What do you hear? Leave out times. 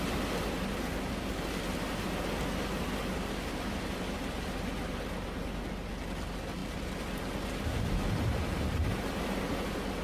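Steady rain falling on a car's roof and glass, heard from inside the car.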